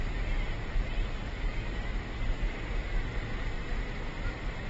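XAircraft X650V-8 multirotor drone flying high overhead, heard as a faint steady whine of its motors and propellers under an uneven low rumble of wind on the microphone.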